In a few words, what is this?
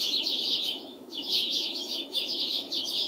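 birds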